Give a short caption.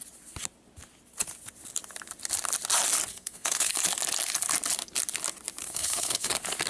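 A hockey trading-card pack wrapper being torn open and crinkled. A few light clicks of card handling come first.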